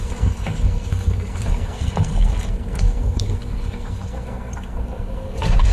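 Wooden spoon stirring chunky tomato and onion sauce in a stainless steel pot: wet sloshing and scraping with small knocks against the pot, and a louder low thump near the end.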